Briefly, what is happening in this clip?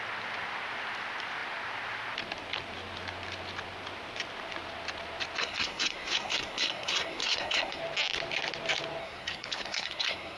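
A beaver gnawing bark off a stick.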